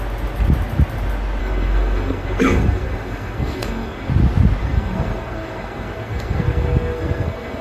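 A single short cough about two seconds in, among low thumps and rustles of the phone and clip-on microphone being handled.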